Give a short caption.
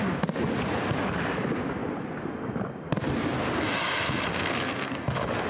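Aerial firework shells bursting in rapid succession, a dense, unbroken barrage of bangs and booms.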